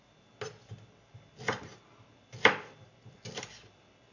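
Kitchen knife slicing tomatoes on a wooden cutting board: four cuts, each ending in a sharp knock of the blade on the board, about a second apart.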